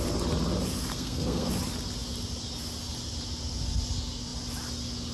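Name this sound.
leaves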